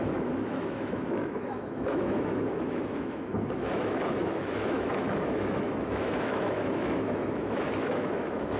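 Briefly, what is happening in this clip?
Distant fireworks salute shells fired from salute launcher vehicles, their many bursts overlapping into a continuous rolling rumble with only brief lulls.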